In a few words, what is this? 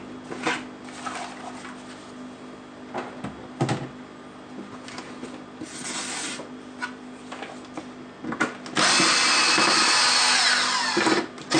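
electric screwdriver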